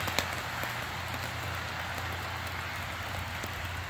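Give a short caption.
Tube sparkler burning.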